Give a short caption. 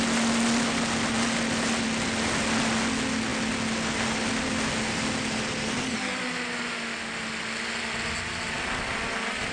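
A drone's motors and propellers humming steadily under a rush of wind.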